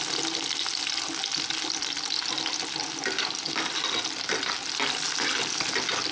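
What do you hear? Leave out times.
Chopped ginger and green garlic sizzling steadily in hot oil in a kadhai.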